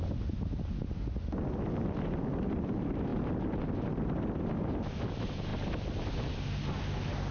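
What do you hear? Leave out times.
Strong wind rushing over the microphone on the deck of a tour boat under way, over the rumble of the boat and the water.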